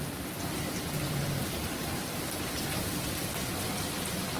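Hot oil sizzling steadily in a frying pan of snake gourd and coconut vaji, with faint scattered crackles.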